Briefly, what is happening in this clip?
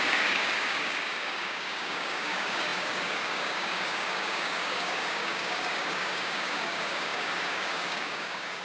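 Heavy rain pouring steadily onto the ground and potted plants, a dense even hiss.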